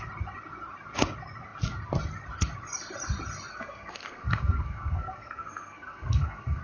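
Writing by hand: scattered light taps and clicks, a brief squeak about two seconds in, and a few low thumps, over faint room hum.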